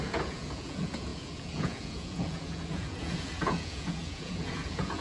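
Heritage railway passenger coaches rolling past close by: a steady low rumble broken by irregular wheel knocks and clacks over the rail joints.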